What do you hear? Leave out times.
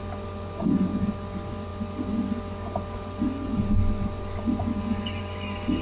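Steady electrical mains hum picked up by a webcam microphone.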